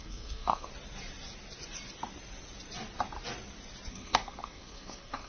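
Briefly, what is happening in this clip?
Kitchen knife peeling and cutting butternut squash over a ceramic bowl.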